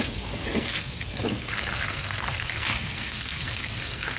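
Water from a garden hose thrown as a jet and splashing onto a wet concrete floor: a steady splashing with small irregular spatters.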